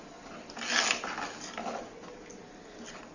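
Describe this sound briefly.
A steel ladle stirring thin curry in a clay pot, with scraping and metal clinks.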